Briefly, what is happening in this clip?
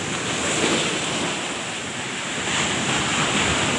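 High sea waves breaking against the rocks of a seawall.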